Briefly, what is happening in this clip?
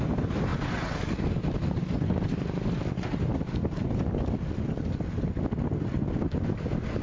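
Steady, loud rumble of riding an antique bike along a road: mostly wind buffeting the microphone, mixed with the bike's running noise.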